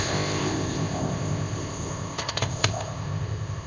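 A steady low hum that slowly fades, with a few small sharp clicks of phone parts being handled about two and a half seconds in.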